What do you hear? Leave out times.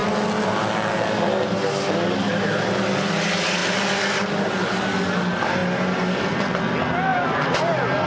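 Several Hornet-class four-cylinder compact race cars running together on a dirt oval, their engines revving up and down as they pass.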